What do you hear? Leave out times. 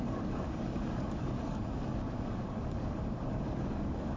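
Steady engine and tyre drone of a car driving on a paved road, heard from inside the cabin.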